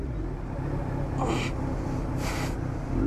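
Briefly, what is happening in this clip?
Motorcycle engine running, its revs wavering up and down in several quick surges.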